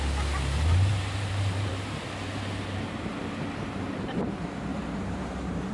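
Tow boat's engine droning over rushing water and wind on the microphone. The engine note rises briefly about half a second in, then falls away as the boat slows, leaving a steady hiss of water and wind.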